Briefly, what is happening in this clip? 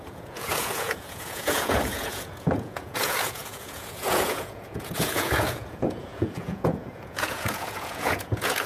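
Shrink-wrapped cases of plastic water bottles being set down and shoved into place on a pickup truck bed.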